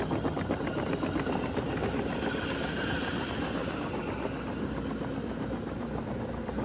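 JCB JS220LC tracked excavator travelling: its engine running steadily under a rapid clatter from the steel tracks. The sound grows a little fainter toward the end as the machine moves off.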